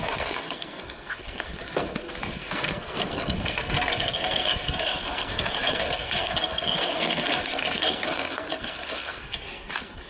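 Mountain bike riding a dirt trail: tyres on the ground and the bike rattling over bumps, with wind noise on the microphone. A steadier whir runs from about three and a half to seven and a half seconds in.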